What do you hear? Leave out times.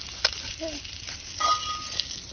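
Herb butter sizzling in a hot cast-iron skillet over a wood fire, the sizzle slowly fading.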